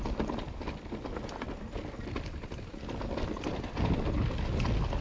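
Mountain bike rolling over a rocky trail: rapid, irregular rattling and knocking from tyres and frame, with wind rumbling on the microphone, louder about four seconds in.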